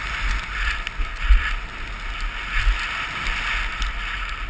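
Snow hissing under a rider sliding down a soft, snowy ski slope, swelling and fading with each turn, with a low wind rumble on a helmet-mounted action camera.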